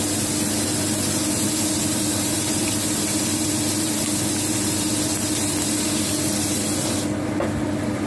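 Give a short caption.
Chopped greens steaming and sizzling under a glass lid in a pan on a gas burner.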